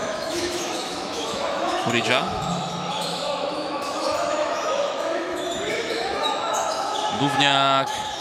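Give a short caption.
Basketball dribbling on a hardwood court in a large indoor hall.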